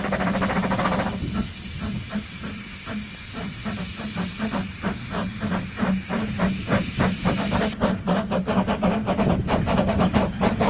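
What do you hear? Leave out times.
Narrow-gauge steam locomotive starting away with a train.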